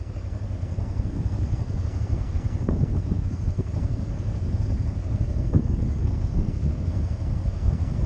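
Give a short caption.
Wind buffeting the microphone of a camera moving along a sand track: a steady, loud low rumble.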